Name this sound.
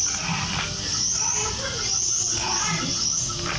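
animal chirp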